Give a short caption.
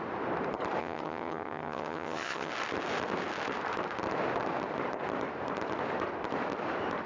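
A 100-shot firework cake firing shot after shot without pause: rapid, overlapping launches and aerial bursts with dense crackling.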